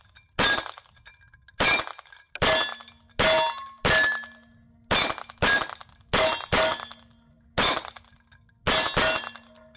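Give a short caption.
Glock 17 MOS 9 mm pistol fired about sixteen times at a steady pace, with steel targets ringing with a clang after hits.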